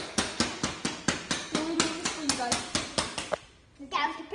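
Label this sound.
axe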